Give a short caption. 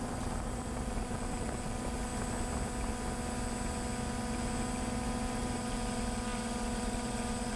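DJI Phantom quadcopter's four electric motors and propellers humming steadily, as picked up by the GoPro Hero3 mounted on the drone, with a thin high whine above the hum.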